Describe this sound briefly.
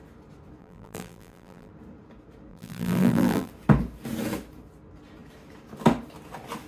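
Cardboard shipping box being opened by hand.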